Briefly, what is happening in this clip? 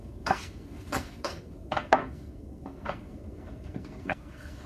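A heavy white oak board knocking against wooden boat frames as it is set in place, with clicks of metal clamps being fitted: a dozen or so irregular sharp knocks over a steady low background noise.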